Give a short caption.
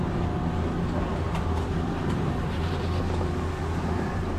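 Chairlift terminal machinery humming steadily as the chair passes through the unloading station, with a snowboard scraping over the snow of the unload ramp.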